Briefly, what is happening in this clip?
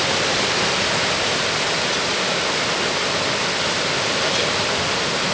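Fast-flowing river water rushing steadily, a loud, even noise that does not change.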